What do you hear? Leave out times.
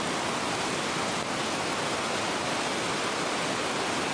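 Swollen river in spate after two days of heavy rain, its white water rushing in a steady, unbroken noise.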